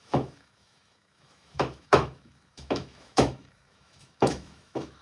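Heavy footsteps on a hard floor: an irregular series of about eight thuds, the loudest about one and a half seconds in and again about four seconds in.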